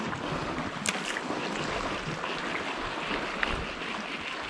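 Wind buffeting the microphone over the wash of the sea against the rocks, with a sharp click about a second in.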